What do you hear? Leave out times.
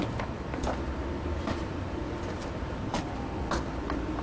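Footsteps on stone steps.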